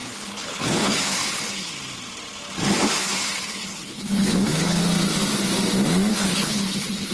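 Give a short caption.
Ferrari 365 GT 2+2's 4.4-litre carburetted V12 running on the move: a steady engine drone that rises and falls in pitch as it is revved.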